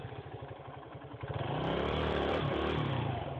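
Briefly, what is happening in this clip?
Honda XR100R dirt bike's single-cylinder four-stroke engine revving up and down as it is ridden, heard close from a phone mounted on the bike.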